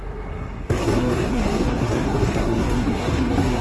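Old Massey Ferguson tractor's diesel engine running, heard from inside the cab, suddenly getting louder about a second in as it is throttled up to move off, then running steadily.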